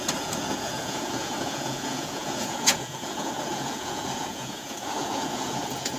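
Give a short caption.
Steady roar of a gas stove burner under an iron tawa.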